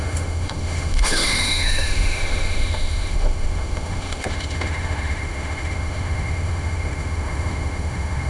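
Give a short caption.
Steady low rumble of wind on the microphone over open water.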